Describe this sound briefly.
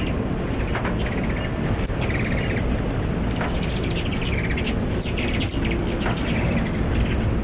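A crowd of ruby-throated hummingbirds chipping and twittering at feeders: many rapid, very high squeaky chips.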